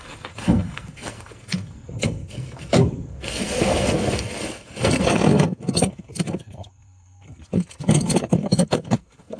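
Steel tie-down chains clinking and rattling against metal in irregular sharp clanks, with two longer scraping stretches in the middle, a short lull, and then another run of clanks near the end.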